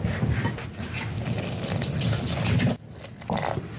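Plastic spatula stirring and scraping damp, lumpy flour dough around a glass bowl, a gritty scraping that stops about three seconds in. A short sound follows, then a thump at the very end.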